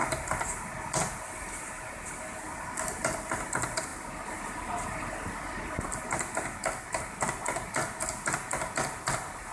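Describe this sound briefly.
Laptop keyboard keys tapped in short runs of clicks with pauses between, as number keys are typed.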